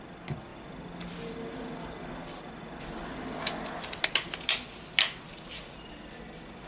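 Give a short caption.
Small sharp clicks and rubbing from the parts of a phone being pressed and snapped together by hand. The clicks are scattered.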